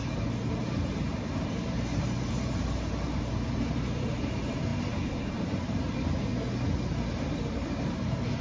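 A steady low rumble of background noise, with one faint click just after the start.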